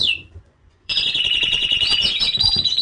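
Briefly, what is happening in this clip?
Domestic canaries singing: long, fast trills of repeated notes and runs of quick sweeping chirps.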